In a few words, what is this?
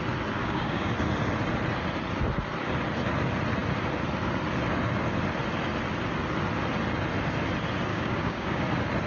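gas torch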